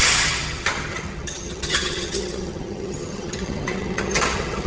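Metal clicks and clinks from a screen door's lock hardware being fitted with hand tools. A sharp loud click comes right at the start and a few fainter ones follow, over a low steady hum.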